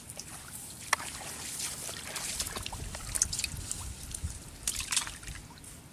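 Water sloshing and splashing in a metal pot crowded with small live fish, with a few short sharp splashes, the loudest about half a second in.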